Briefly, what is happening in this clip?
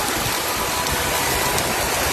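Heavy rain and floodwater rushing along a street, with cars driving through the water.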